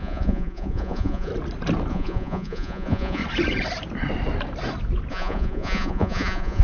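Water lapping and slapping against a small boat's hull, with wind buffeting the microphone; it grows louder over the last couple of seconds.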